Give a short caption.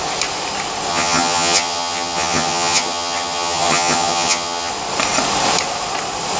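Semi-automatic flat-surface labeling machine working.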